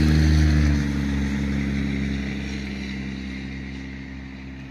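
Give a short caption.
CSX freight train's diesel locomotive horn sounding loud over a deep rumble.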